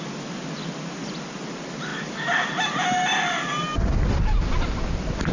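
A rooster crowing once, a call of about a second and a half, starting about two seconds in. It is followed by a low rumble and two sharp clicks near the end.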